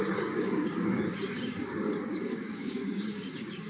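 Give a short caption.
Small birds chirping repeatedly in short high notes over a faint background.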